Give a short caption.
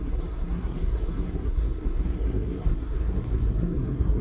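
Renault Clio IV's 1.2 TCe turbocharged four-cylinder petrol engine running steadily with road and tyre noise while the car drives through town. Brief whooshes come through a few times.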